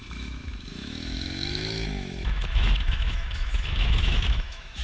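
A quad bike's small engine revving up and then dropping back. About two and a half seconds in it cuts to steady wind and road noise from a car driving along.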